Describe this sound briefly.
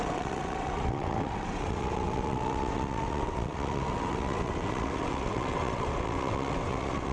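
Go-kart's 270 cc four-stroke single-cylinder engine running at racing speed, heard onboard.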